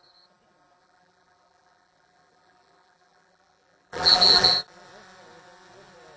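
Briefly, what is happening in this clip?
Steady buzzing hum of a DJI Phantom 4 quadcopter's propellers hovering overhead.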